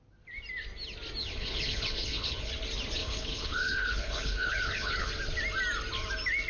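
Birdsong ambience: many small birds chirping over a steady high hiss. It comes in about half a second in, and fuller arched calls join about halfway through.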